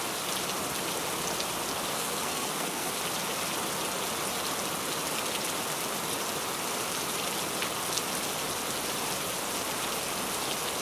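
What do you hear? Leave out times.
Steady rain ambience: an even hiss of rain falling, with a few faint ticks.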